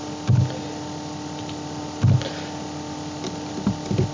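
Computer keyboard keys pressed: a single keystroke about half a second in and another about two seconds in, then a quick run of keystrokes near the end, over a steady low hum.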